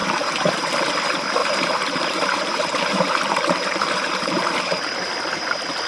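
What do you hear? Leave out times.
Shallow stream running over rocks, with water splashing around hands rinsing a plucked duck in the current. A steady high-pitched whine sits over the water sound.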